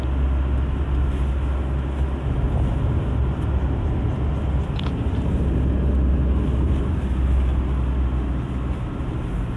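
Cab noise of a 2020 Toyota Hilux pickup on the move: a steady low rumble from its 2.8-litre 1GD-FTV turbodiesel four and the tyres on the road, heard from inside the cab. A short click about five seconds in.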